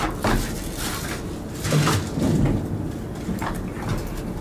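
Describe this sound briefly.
Trading card packs and cards being handled on a tabletop: scattered taps and clicks, about half a dozen spread through the stretch, over a faint steady low background.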